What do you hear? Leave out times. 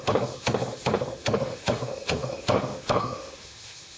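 Pestle pounding chilli and spices in a mortar for chẩm chéo dipping sauce.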